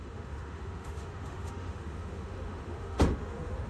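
A pickup truck door, on a 2019 Ram 1500, shut once with a single sharp thud about three seconds in, over a steady low rumble of the phone being handled and carried.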